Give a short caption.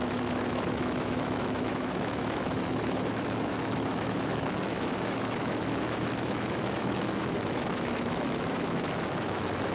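Can-Am Spyder three-wheeled motorcycle riding at road speed: a steady engine hum under constant wind and road noise on the microphone.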